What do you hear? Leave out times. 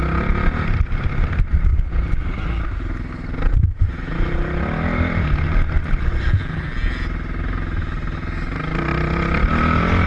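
Off-road motorcycle engine ridden hard over a dirt track, heard from the bike itself, its pitch rising and falling again and again with the throttle. Heavy wind rumble on the microphone and frequent sharp knocks run through it.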